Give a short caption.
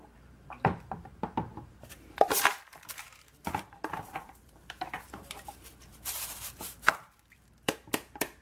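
Irregular sharp taps and clicks of a stainless mesh strainer knocking against a plastic gold pan as the wet gravel in it is tipped out into the pan.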